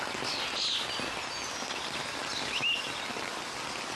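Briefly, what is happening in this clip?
Steady rain falling on garden foliage: an even patter throughout, with short, high-pitched sounds scattered through it.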